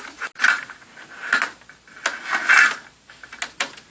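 Fan assembly and its metal guard plate being pulled out of an aquarium light fixture's housing: a few clicks and short scrapes of metal against the housing, the loudest a longer scrape a little past halfway.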